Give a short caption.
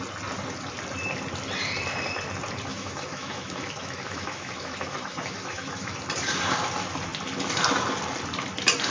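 Chicken curry gravy bubbling steadily as it simmers in a kadai.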